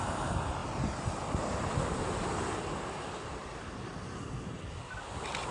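Ocean surf washing onto a sandy beach, a steady rushing noise, with wind buffeting the microphone in low gusty rumbles.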